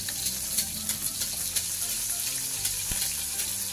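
Whole snakehead fish frying in hot oil in a wok while it is basted with a spatula: a steady sizzle with frequent sharp crackling pops.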